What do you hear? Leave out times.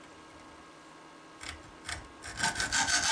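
Hacksaw cutting through an aluminium TV-antenna element rod clamped in a bench vise.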